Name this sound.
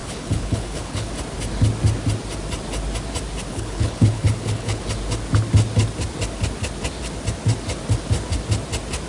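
paintbrush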